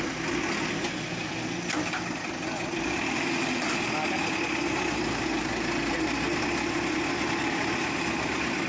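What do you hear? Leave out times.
Diesel engine of a JCB backhoe loader running steadily under load as it hauls a school bus through mud.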